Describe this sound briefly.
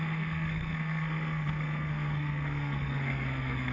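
Motorcycle engine running under way, with wind noise over the microphone.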